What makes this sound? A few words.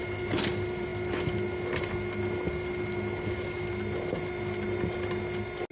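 spooling machine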